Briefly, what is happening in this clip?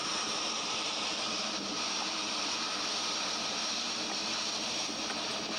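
Typhoon-force wind and driving rain, a steady rushing noise with wind buffeting the microphone.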